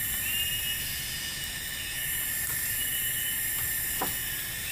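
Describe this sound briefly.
Rainforest insect chorus.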